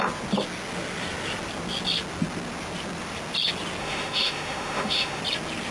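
A sharp knock right at the start, with a smaller one just after. After that, faint short bird chirps repeat every second or so over near silence.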